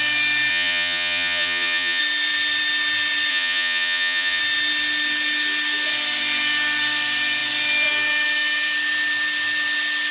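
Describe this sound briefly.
CNC wood copy lathe's motor-driven cutter milling a spiral twist into a turning wooden baluster: a steady high whine over a dense noise of cutting.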